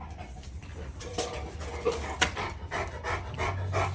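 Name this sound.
dog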